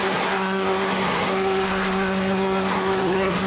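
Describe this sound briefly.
Caramel popcorn processing machinery running: a steady mechanical hum with a constant drone over an even rushing noise.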